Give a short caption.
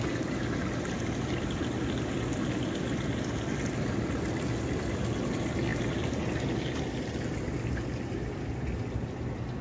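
Hot tub with its jets running: a steady churning and bubbling of aerated water, with a low, even hum beneath it.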